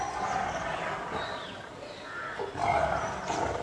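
Tiger growling low in warning at a hand near its cage bars, swelling again about three seconds in.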